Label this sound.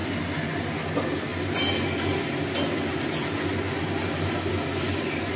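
spatula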